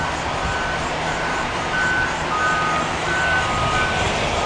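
Back-up alarms of construction trucks and earthmoving machines beeping, two alarms at slightly different pitches overlapping. Under them is a steady noise of engines and traffic, with a low engine hum in the first part.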